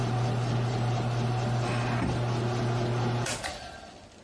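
Grizzly G1007 mill-drill motor running with a steady hum and a light thump about two seconds in, then two sharp clicks about three and a half seconds in, after which the motor winds down and stops.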